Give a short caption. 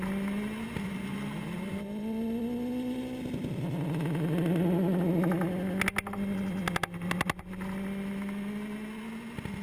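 Rally car engines revving hard through a gravel corner, the pitch rising and dropping again and again with gear changes and throttle lifts, mixed with several sharp cracks.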